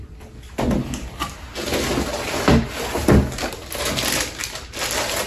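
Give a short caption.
Cardboard packaging inserts and plastic wrapping being handled while pieces are lifted out of a box: irregular rustling and crinkling, with a few sharp knocks of cardboard.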